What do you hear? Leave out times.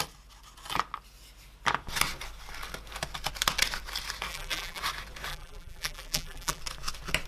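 Hand tools working an old leather knife sheath: a small blade scraping and cutting through its stitching.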